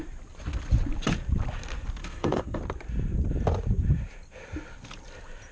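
Irregular knocks and water sloshing against an aluminum boat's side as a large fish is held in a landing net at the gunwale, with a few sharper clicks.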